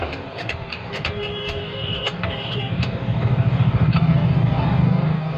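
A 10-ton hydraulic bottle jack in a homemade press is pumped by hand, giving a run of sharp clicks and knocks from the pump handle, with a brief high squeak. In the second half a low buzzing drone swells for about two seconds, then fades.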